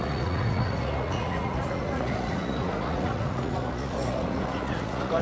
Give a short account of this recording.
sounds from one of the alleys in busy Ginza district, lots of people around, restaurants and bars as well as pachinko parlors are full, streets vibrant with night life.